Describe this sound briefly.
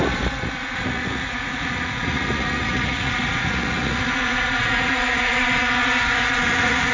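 Six-rotor hexacopter propellers and motors buzzing in a steady hum while the craft hover, their pitch wavering now and then as they correct position. Wind rumbles on the microphone underneath.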